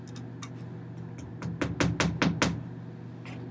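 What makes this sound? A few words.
clicking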